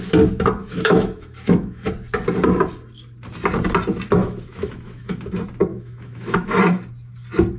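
Hand tools working at a car's oil pan bolts: a run of irregular rasping, scraping strokes and clanks.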